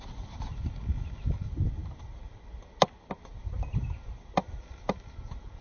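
A few sharp clicks or snaps about halfway through, the first the loudest, over a low, unsteady rumble.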